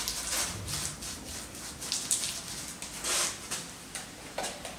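Paintbrush scrubbing a wet cementitious slurry coating onto rough concrete in separate short, scratchy strokes.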